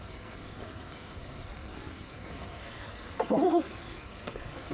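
Steady high-pitched chirring of insects in the grass field, with a brief wavering pitched sound about three and a half seconds in.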